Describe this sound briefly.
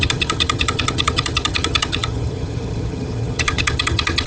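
Keystrokes on a Planck Hi-Pro mechanical keyboard with Cap Yellow linear switches and PBT keycaps: single key presses in small spaced groups.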